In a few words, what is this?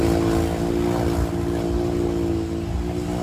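buggy engine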